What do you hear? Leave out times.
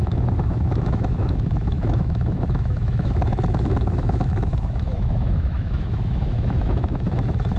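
Wind rumbling on the microphone over a small motorboat's engine running steadily as the boat moves through choppy water.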